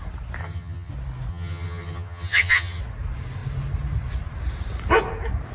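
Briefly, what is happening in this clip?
Dogs barking.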